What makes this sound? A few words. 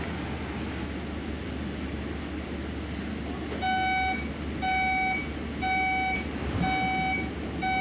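door warning beeper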